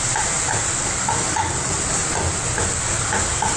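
A steel ladle stirring and scraping shallots, tomatoes and ground masala frying in oil in a non-stick kadai. There is a steady sizzle and repeated light clinks of the ladle against the pan, about twice a second.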